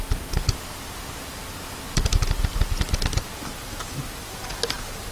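Computer keyboard keys pressed in quick runs of clicks: a short burst at the start, a longer run about two to three and a half seconds in, and a single click near the end.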